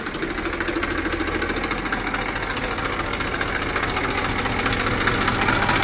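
Massey Ferguson 1035 DI tractor's three-cylinder diesel engine idling steadily moments after being started.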